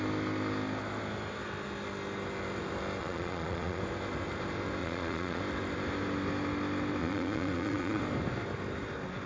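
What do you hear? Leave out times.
Motorcycle engine running steadily at road speed.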